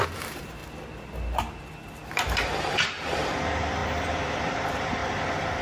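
A few sharp knocks or clicks, then a steady machine rumble with a low hum that starts about two and a half seconds in.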